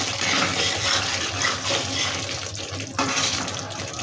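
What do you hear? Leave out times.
Chicken curry bubbling and sizzling in a steel kadhai, a steady hiss.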